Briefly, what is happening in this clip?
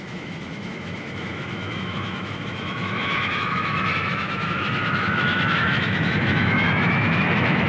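Jet engines of a four-engine jet transport, a C-141 Starlifter, running loud.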